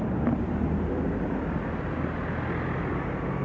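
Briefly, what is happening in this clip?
A line of cars, Mercedes-Benz SL (R129) roadsters and a Jeep among them, driving past one after another, engines humming and tyres on the road.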